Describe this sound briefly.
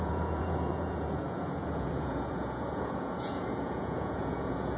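Freight train's steady low rumble.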